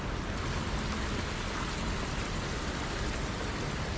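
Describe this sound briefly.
Steady street traffic noise.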